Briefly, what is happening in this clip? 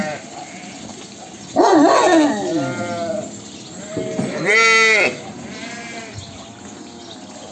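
A crowded flock of sheep bleating, several wavering calls one after another from different animals.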